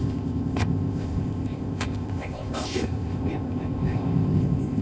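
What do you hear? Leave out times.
Car-cabin road and engine noise while driving at steady speed: a low, even hum.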